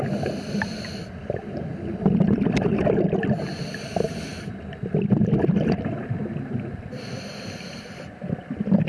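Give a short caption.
Scuba diver breathing through a regulator underwater.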